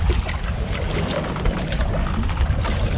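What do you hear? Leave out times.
Wind buffeting the microphone over open sea, with water sloshing around a small outrigger boat as a steady rumbling noise.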